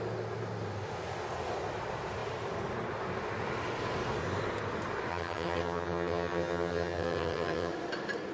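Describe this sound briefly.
Heritage streetcar running past on street rails, a steady hum and rumble mixed with passing car traffic.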